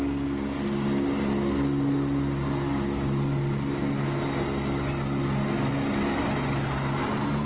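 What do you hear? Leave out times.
East Midlands Railway Class 170 Turbostar diesel multiple unit running along the platform: a steady drone from its underfloor diesel engines, with wheel and rail noise.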